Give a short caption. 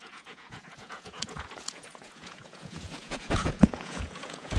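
German shepherd dog panting, growing louder as it comes up close, with quick footfalls on the path.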